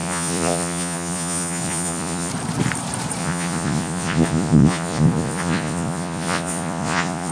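Uneven crunching steps on gravel, from a person walking and dogs trotting, with a few brief low sounds about four and a half seconds in.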